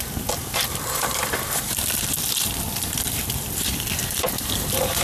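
Wood campfire crackling, with scattered clicks and handling clatter as a grilled whole chicken is lifted off a wire grill and set on a stone plate, and one sharp knock a little past three and a half seconds in.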